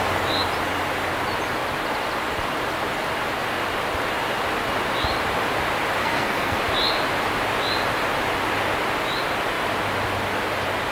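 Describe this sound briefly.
River water pouring over a low concrete weir and rushing across a stony bed: a steady rush of water.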